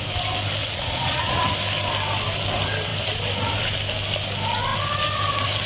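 Sliced onions frying in hot mustard oil in an aluminium pot: a steady sizzling hiss as they are stirred and browned to a light golden colour.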